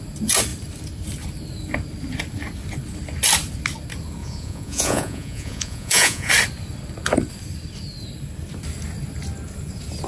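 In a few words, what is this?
knocks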